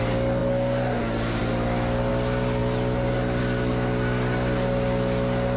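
Leaf blower running steadily, blowing leaves and twigs off stone steps; its pitch dips briefly about a second in.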